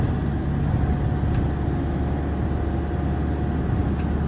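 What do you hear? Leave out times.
Steady low rumble of engine and road noise heard from inside a moving car.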